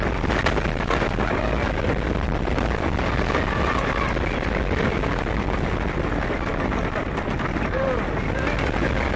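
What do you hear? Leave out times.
Wooden roller coaster train running fast along its track: a continuous rumbling clatter of wheels on the wooden track, with wind rushing over the front-seat microphone.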